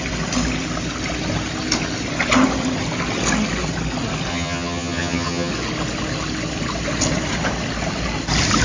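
Water running from a pedicure spa's sprayer hose into the foot tub: a steady, even hiss that starts abruptly about eight seconds in, louder than what comes before. Before it there is only steady low background noise with a few small clicks.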